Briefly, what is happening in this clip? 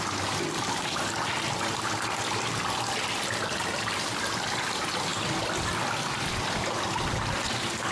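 Water from a tiered stone fountain streaming and splashing steadily into its basin.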